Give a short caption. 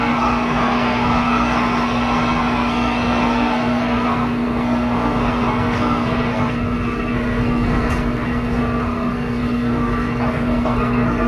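Electric cable hoist running steadily as it lowers a homemade lift platform on steel strut-channel rails, with a steady motor hum.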